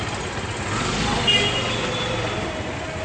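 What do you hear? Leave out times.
City street traffic.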